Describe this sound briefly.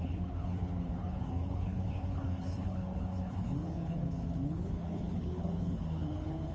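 Drag racing car engines running loud at the strip, the engine pitch rising and falling and holding in steps.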